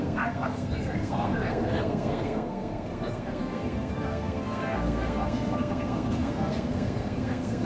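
Running noise inside a REM automated light-metro train moving along the track: a steady rumble with a faint whine, and passengers' indistinct voices under it.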